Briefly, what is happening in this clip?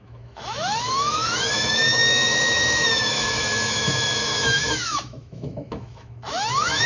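Cordless drill drilling pilot holes into a boat's transom. There are three runs of a steady motor whine.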